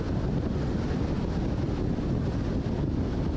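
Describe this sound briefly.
Wind noise on the microphone: a steady, unbroken low rushing.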